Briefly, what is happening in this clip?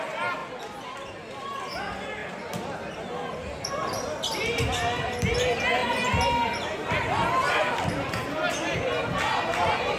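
Basketball game in a gymnasium: a basketball bouncing on the hardwood court, with repeated short thuds, under the talk of spectators and players.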